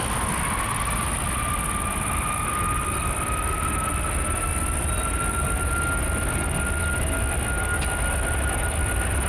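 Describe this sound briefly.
Airbus A330 Voyager tanker's Rolls-Royce Trent 700 turbofans at taxi power: a steady low rumble under a high whine that slowly rises in pitch.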